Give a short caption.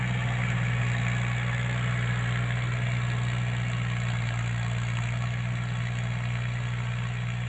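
New Holland TT55 tractor's three-cylinder diesel engine running steadily under load while it drives a rotary tiller through the soil.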